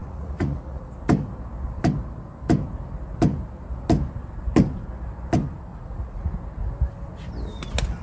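Hand tool working on the front axle hardware: nine sharp knocks in a steady rhythm, about three every two seconds, then a few lighter, scattered clicks near the end.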